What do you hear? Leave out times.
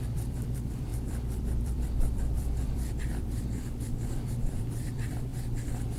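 Soft scraping and rubbing of a hand-held gua sha tool and fingers working along the skin of a forearm, with faint scattered ticks, over a steady low hum.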